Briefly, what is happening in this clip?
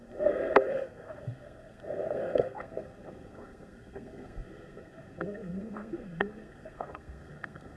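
Muffled water sloshing and bumping heard through an action camera's waterproof housing while snorkeling.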